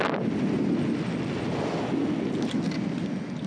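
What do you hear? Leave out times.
Wind buffeting the microphone during a fast ride on an electric bike, a loud gusty rush.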